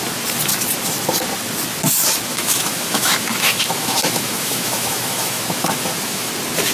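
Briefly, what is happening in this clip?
Paper cutout screens being slid off and laid onto a paper phone mock-up.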